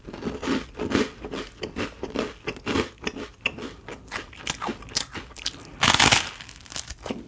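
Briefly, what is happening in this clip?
Close-miked eating sounds.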